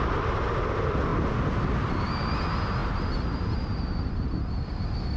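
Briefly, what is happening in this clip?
Car driving on a road: steady engine and road noise.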